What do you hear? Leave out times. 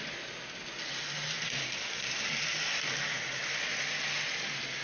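HO-scale model train running on its track: a steady electric-motor whir and wheel rumble with a faint low hum, swelling and fading several times, with a few sharp clicks.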